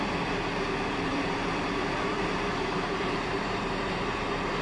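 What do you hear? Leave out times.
Steady droning hum of running machinery, with a few constant tones over an even rushing noise and no change in level.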